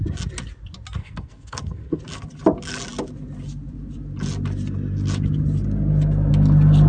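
A socket ratchet clicks and clinks with a hex bit on a brake caliper guide bolt, with one sharper metal knock about two and a half seconds in. From about halfway a steady low engine hum of a running vehicle rises and holds, becoming the loudest sound.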